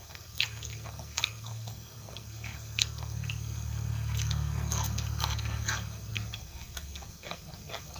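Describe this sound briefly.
Close-mic eating sounds.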